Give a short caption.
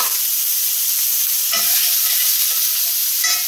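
Rib steak with minced garlic frying in a hot cast-iron skillet, a steady high sizzle. A few sharp clicks and scrapes of a utensil against the pan come at scattered moments as the steak is pressed and moved.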